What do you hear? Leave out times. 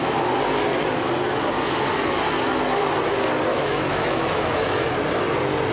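Dirt late model race cars running at racing speed around a dirt oval, their crate V8 engines blending into one steady drone, with engine pitches shifting as the cars pass by.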